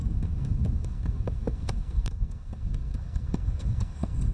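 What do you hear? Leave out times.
Quick, irregular wooden knocks as moss is tapped and pressed into the gaps of a log wall, over a steady low rumble. A small bird gives high chirps in short runs several times.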